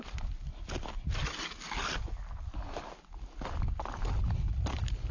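Footsteps crunching irregularly over loose stones and gravel, with the rustle of a handful of plastic bags and paper plates being carried.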